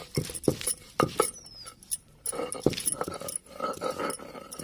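Stone roller on a stone grinding slab (sil-batta) crushing raw garlic cloves and ginger: a quick run of sharp knocks as the cloves are pounded, then a continuous gritty grinding rasp from about two and a half seconds in as they are worked into paste.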